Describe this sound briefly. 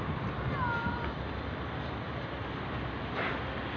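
Steady outdoor background noise of a busy open courtyard.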